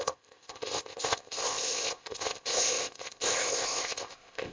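Cordless drill boring out a stripped cylinder-stud hole through a drill guide, run in several short bursts with brief pauses between them.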